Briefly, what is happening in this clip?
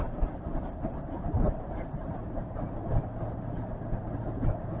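Osaka Metro 400 series train running through a subway tunnel, heard from inside just behind the cab.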